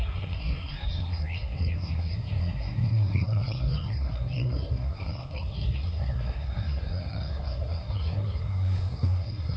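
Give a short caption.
Birds chirping and calling in many short, quick notes.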